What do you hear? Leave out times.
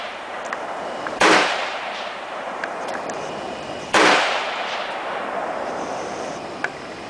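Rifle shots firing tracer rounds.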